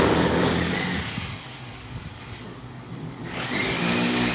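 Plastic wrapping and bubble wrap crinkling as it is pulled off a small radio. An engine runs in the background, fading after the first second and growing louder again near the end.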